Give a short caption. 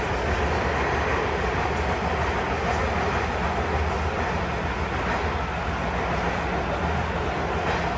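MARTA rail car running between stations, heard from inside the car: a continuous rumble of wheels on rail with a steady hum, slowly getting quieter.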